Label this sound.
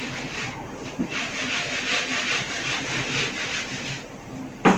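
whiteboard eraser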